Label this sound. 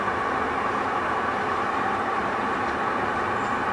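ambience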